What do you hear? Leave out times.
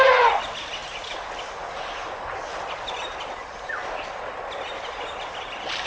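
African elephant trumpeting.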